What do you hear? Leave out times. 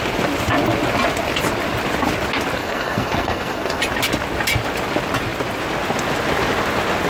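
Steady rain falling on a canvas tent.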